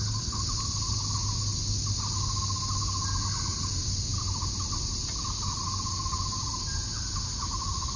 Sec., Balian Rd., Xizhi Dist. - Cicadas and Birds
Cicadas and the sound of insects, Bird calls
Sony PCD D50
New Taipei City, Taiwan, 16 July